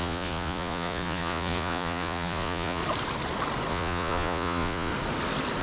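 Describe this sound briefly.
Stream water running steadily.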